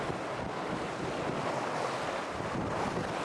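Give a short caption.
Wind buffeting the microphone and the sea rushing along the hull of a sailing yacht under sail in a fresh breeze of about 18 knots.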